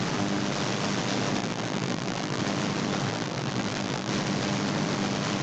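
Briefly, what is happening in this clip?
Steady background hiss with a faint low hum underneath, unchanging throughout, with no other distinct sound.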